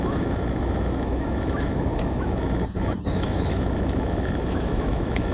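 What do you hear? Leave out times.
Small songbirds giving short, very high, thin call notes.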